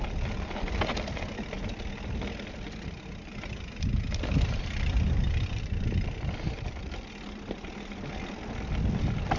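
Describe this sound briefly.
Mountain bike riding down a rough trail: a steady rumble of wind on the microphone and tyres on dirt and rock, with scattered knocks and rattles from the bike over bumps.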